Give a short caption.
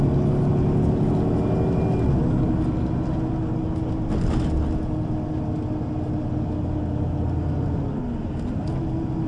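Mercedes-Benz O 530 G Citaro G articulated bus's diesel engine pulling away and accelerating.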